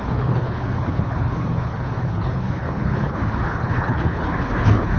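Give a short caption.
Nearby road traffic.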